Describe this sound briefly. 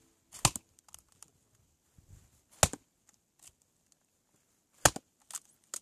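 Axe splitting firewood on a chopping block.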